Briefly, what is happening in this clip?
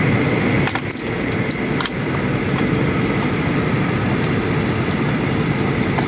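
Steady cabin noise inside a jet airliner during its descent.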